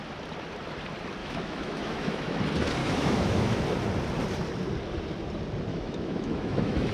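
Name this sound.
waves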